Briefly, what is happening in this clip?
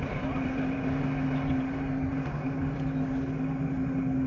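An engine running steadily at low revs.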